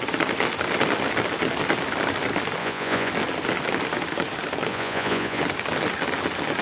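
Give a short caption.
Steady rain falling on a pond's surface and on the leafy vegetation along its bank.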